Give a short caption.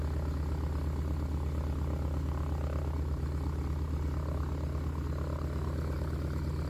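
Boeing Stearman biplane's radial engine idling on the ground, a loud, steady low drone that holds the same pitch.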